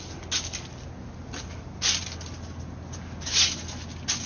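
Footsteps scuffing on leaf-strewn pavement, four brief scuffs over a steady low hum.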